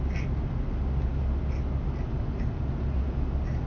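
Airliner cabin noise in flight aboard an Airbus A340-300: a steady low rumble of its four engines and airflow, with a few faint light clicks.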